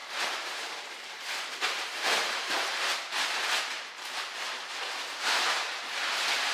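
Thin clear plastic bag crinkling and rustling as it is pulled open and off a wrapped pan, in uneven spurts of crackle.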